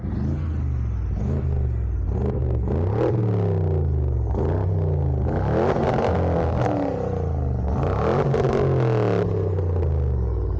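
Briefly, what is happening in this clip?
BMW X5 F15 50i's twin-turbo V8, with custom downpipes and a Supersprint exhaust, revved again and again, its pitch climbing and falling with each blip.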